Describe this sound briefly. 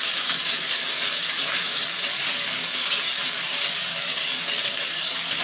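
A whole fish frying in oil in a skillet: a steady loud sizzle with scattered crackles.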